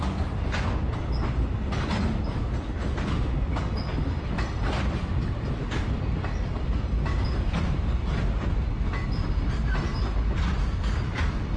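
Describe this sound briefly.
Container train of Koki flatcars rolling past with a steady low rumble and repeated sharp clacks as the wheels cross rail joints.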